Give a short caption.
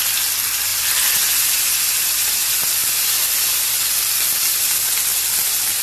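Marinated chicken pieces sizzling in hot coconut oil in a frying pan.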